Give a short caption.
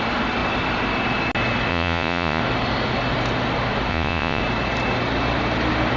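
Boeing 747-400 freighter's jet engines running at taxi power: a steady rumble with a high, even whine.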